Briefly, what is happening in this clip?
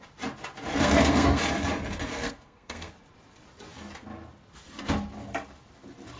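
Rusty metal German machine-gun ammunition box being handled: its lid and body scrape, rub and knock as it is opened, lifted and turned.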